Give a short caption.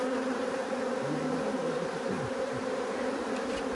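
Caucasian honeybees buzzing around an opened hive: a steady colony hum, with single bees droning past close by, rising and falling in pitch. The beekeeper calls the hum excessive and wonders whether the colony has lost its queen.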